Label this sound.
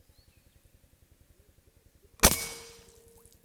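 rifle shot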